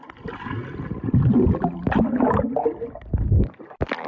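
Swimming-pool water splashing and gurgling close to the microphone, coming in irregular surges.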